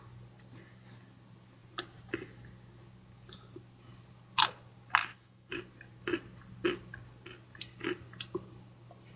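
Brittle microwaved cornstarch chunks cracking and crunching as they are broken, a run of irregular sharp crisp cracks, loudest about four and a half seconds in and again near the end.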